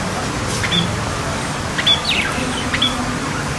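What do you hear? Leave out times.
Budgerigars chirping: a handful of short, sharp, high chirps at irregular intervals over a steady background hiss.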